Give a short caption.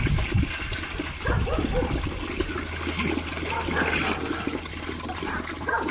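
Water poured from a plastic watering can into dog bowls, splashing, with dogs crowding around making small dog sounds.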